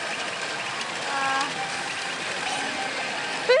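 Pachinko parlour din and the Gundam Unicorn pachinko machine's effects during its fever (jackpot) presentation: a dense, steady wash of machine sound with a short steady chime about one and a half seconds in.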